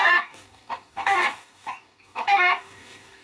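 Hens cackling in a loud racket: short clucks, each leading into a long, drawn-out squawk, about four times over.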